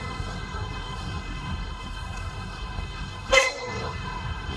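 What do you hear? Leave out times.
Qishuyan CDA5B1 diesel-electric locomotive moving off with its train over a steady low rumble.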